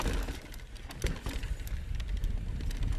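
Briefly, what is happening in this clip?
Knolly Fugitive LT full-suspension mountain bike ridden fast down rough dirt singletrack: tyres running over dirt and rocks, with frequent rattles and clunks from the bike over bumps. Steady wind rumble on the helmet or chest camera's microphone throughout.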